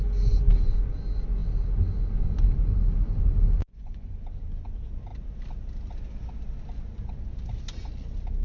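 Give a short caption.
Low engine and road rumble inside the cabin of a moving car, with a few light clicks.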